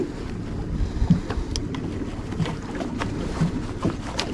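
Steady low noise of a small open fishing boat on the water, with wind on the microphone. A few sharp knocks and clicks come from the landing net and tackle being handled against the boat.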